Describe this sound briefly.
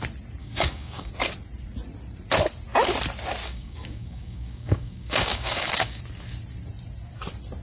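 Oil palm harvesting chisel (dodos) chopping and prying at the fruit-bunch stalks and frond bases of a low palm: scattered sharp chops, some in quick clusters, with rustling. A steady high-pitched insect drone runs underneath.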